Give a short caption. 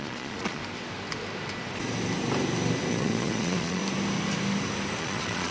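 Steady low mechanical rumble, like a motor or passing traffic.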